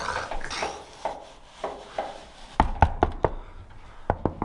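Old truck's crank-operated roll-up door window being wound shut, the glass sliding and rubbing up through new felt window channels, followed by two quick runs of sharp taps.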